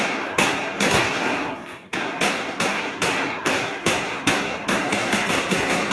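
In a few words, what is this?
metal cage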